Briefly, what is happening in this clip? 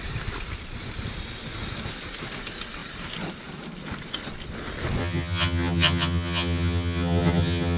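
Mountain bike rolling fast over rough stone lanes, heard from a camera on the rider.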